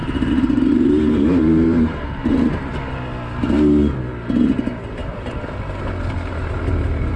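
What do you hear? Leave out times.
Dirt bike engine being ridden along a trail, the revs climbing and falling over and over as the throttle is opened and closed.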